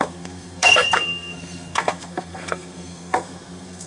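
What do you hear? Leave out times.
Wood being chopped into kindling.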